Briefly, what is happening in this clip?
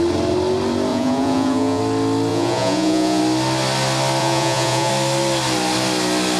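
Modified Ford F-150 pulling truck's engine run at high revs under full load while dragging a weight-transfer sled.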